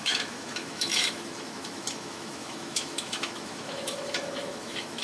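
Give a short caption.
Light metallic clinks and taps from a VW heater-box style exhaust's flanges and fittings, handled and fitted by hand.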